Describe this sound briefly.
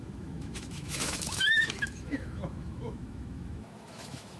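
Cat hissing at a dog.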